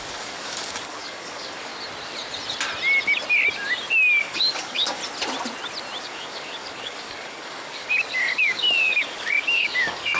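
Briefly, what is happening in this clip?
Birds chirping in short sliding whistles, in two bursts of calls.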